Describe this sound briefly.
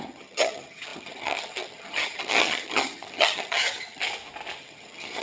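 Long latex modelling balloon being twisted and shaped into a snake: a string of short, irregular squeaks and rubbing sounds as the rubber is wrung and handled.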